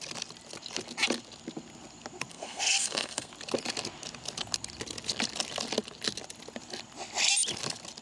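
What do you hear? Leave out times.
Birds feeding: a busy, irregular patter of small pecking and scratching taps.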